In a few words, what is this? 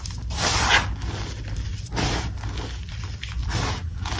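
gym chalk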